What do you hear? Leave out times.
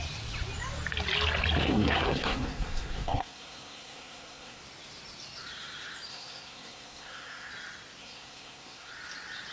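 Boiled goat tripe being squeezed and rubbed by hand in a pan of water, with wet splashing and squelching.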